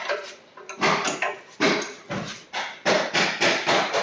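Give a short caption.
A dog barking repeatedly, about eight barks in a row.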